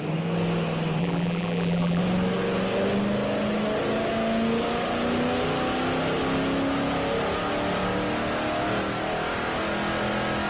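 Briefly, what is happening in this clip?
Chevy 350 small-block V8 crate engine with a Holley carburettor running on an engine dyno.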